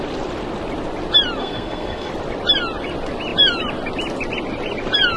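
Birds calling outdoors over a steady background hiss: a few short falling calls, and a quick run of short piping notes near the end.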